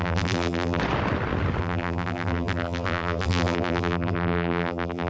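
Artillery fire and shell explosions over a continuous rumbling din of battle, with sharp gun reports about half a second in and again about three and a half seconds in.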